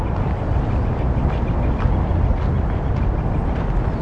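Steady low outdoor rumble of wind on the microphone and distant city traffic, with faint scattered ticks.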